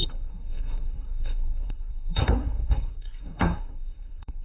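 Wooden-framed cabin sliding door slid along its track by its handle, with clicks and several knocks as it moves; the loudest knock comes near the end.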